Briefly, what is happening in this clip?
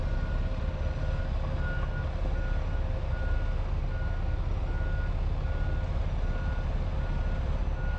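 Semi truck reversing: a backup alarm beeping in a steady series over the low rumble of the diesel engine.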